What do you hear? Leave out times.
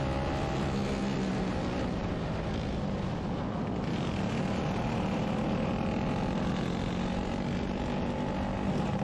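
Dirt kart engine heard from onboard the kart, running hard at racing speed. Its pitch rises and falls repeatedly as the throttle opens on the straights and closes into the corners.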